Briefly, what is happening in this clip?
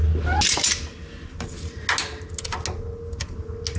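Metal hand tools clinking and scraping.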